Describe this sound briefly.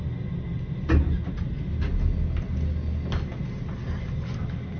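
Interior of an Otis traction elevator car: a steady low hum from the car.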